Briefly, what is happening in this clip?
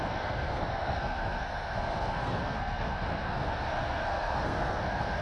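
Passenger train running at speed, heard at a carriage window: a steady loud rumble of wheels on the rails with rushing air.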